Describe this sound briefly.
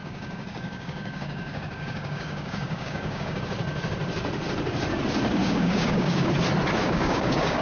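Durango & Silverton K-36 steam locomotive No. 480 passing close by.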